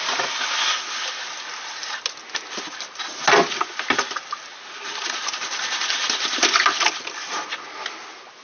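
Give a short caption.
A trowel scrapes and knocks in a metal bucket as water and dry cement mix are stirred.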